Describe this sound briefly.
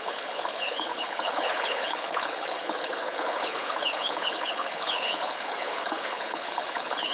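Steady rain pattering on water and ground, with scattered sharp drip ticks and many short, high chirps repeating throughout.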